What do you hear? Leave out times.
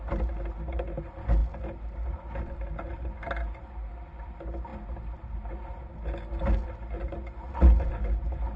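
Wind buffeting the microphone and water rushing past the hulls of a Nacra F18 racing catamaran under sail, with irregular thumps as the hulls meet the chop.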